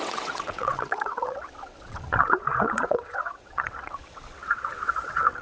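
Water gurgling and splashing close by, in irregular bursts, loudest around the middle.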